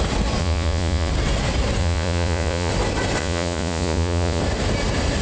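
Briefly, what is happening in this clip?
Freight cars rolling past close by: steel wheels running on the rails, a steady, loud, continuous noise.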